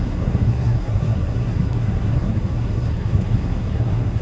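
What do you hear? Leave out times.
Steady low hum of an idling vehicle engine, with a thin steady tone above it and no changes throughout.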